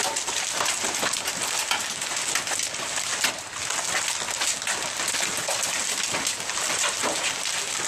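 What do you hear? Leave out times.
Rain and hail coming down, a steady hiss dotted with many sharp clicks of stones and drops striking.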